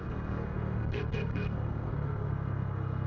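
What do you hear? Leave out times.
Motorcycle engine running at highway speed under loud wind and road rush.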